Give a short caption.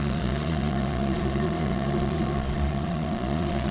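Cat 305.5E mini excavator's diesel engine running steadily under digging load, with a higher steady whine over it, heard from the operator's cab.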